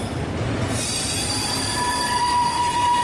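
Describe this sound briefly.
CSX double-stack intermodal freight train's well cars rolling past with a low rumble.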